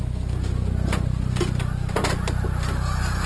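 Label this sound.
geese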